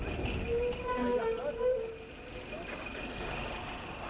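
Bus passing close by: a steady low engine rumble with a constant high whine over it.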